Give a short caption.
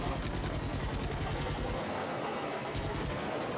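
Many automatic rifles and machine guns firing into the air in celebration at the same time, a dense, unbroken stream of overlapping gunfire.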